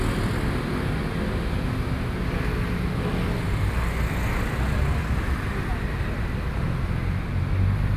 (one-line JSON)
{"title": "中山區聚盛里, Taipei City - Walking through the road", "date": "2014-04-03 11:25:00", "description": "Walking through the streets, Traffic Sound, Walking towards the north direction", "latitude": "25.06", "longitude": "121.53", "altitude": "23", "timezone": "Asia/Taipei"}